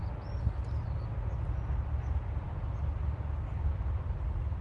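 Steady low outdoor rumble, like wind or distant traffic, with small birds chirping faintly and high, mostly in the first second or so.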